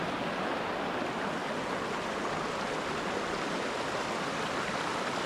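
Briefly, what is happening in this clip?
Water rushing and splashing over rocks in a shallow natural canal fed by a dam's release.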